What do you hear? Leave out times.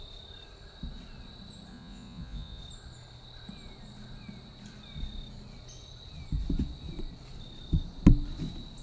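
Steady high drone of crickets and other insects in the woods.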